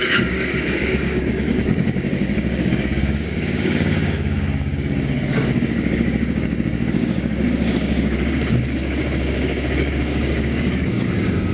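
Kawasaki Ninja 250R's parallel-twin engine starting up, catching at once and settling into a steady idle. It is quiet, running through the stock exhaust.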